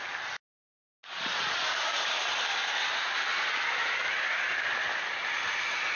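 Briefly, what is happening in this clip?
Rain falling in a steady hiss.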